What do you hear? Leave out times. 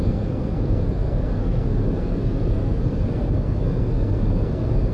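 Inside the cabin of a Volkswagen GTI hatchback (turbocharged four-cylinder) at full throttle above 200 km/h: a steady engine drone under heavy wind and road rumble.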